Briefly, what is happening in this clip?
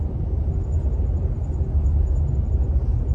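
Interior running noise of a moving passenger train car: a steady low rumble.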